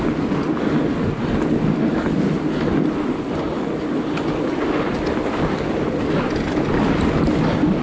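Fatbike towing a two-roller snow trail groomer along a snowy trail: a steady rolling rumble from the tyres and rollers on snow, with scattered faint clicks.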